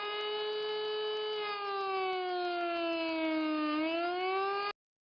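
A siren wailing in one long tone whose pitch sags slowly and then rises again, cutting off abruptly about four and a half seconds in.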